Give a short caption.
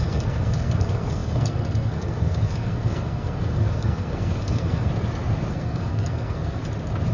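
Off-road car driving slowly on a loose gravel and dirt track, heard from inside the cabin: a steady low rumble of engine and tyres, with scattered small ticks and clicks from the gravel.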